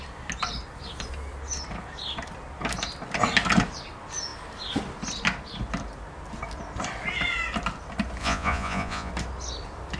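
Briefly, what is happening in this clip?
Clicks and metal clinks as gear shaft assemblies and shift forks are worked loose inside the open casing of a Peugeot BE4 gearbox.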